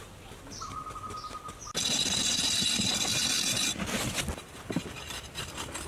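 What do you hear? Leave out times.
Tropical forest ambience.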